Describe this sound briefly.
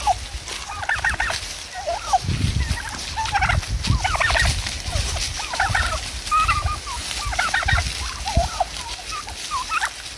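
Domestic turkeys calling, many short calls one after another, as the birds squabble.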